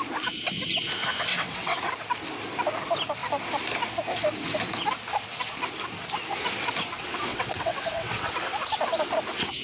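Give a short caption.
A flock of game-cross chickens clucking, many short calls throughout.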